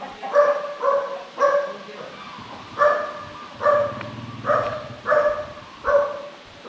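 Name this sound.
animal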